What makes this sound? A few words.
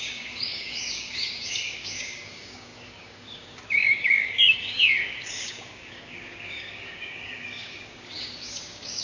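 birds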